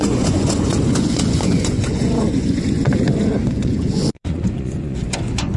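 Water splashing as a cormorant climbs out toward a wooden fishing boat, over a steady low rumble with scattered knocks and clicks. The sound drops out for a moment about four seconds in.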